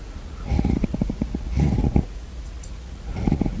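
A man's low, creaky vocal sounds, three short drawn-out murmurs with no words: about a second in, around two seconds in and near the end. A steady low electrical hum runs underneath.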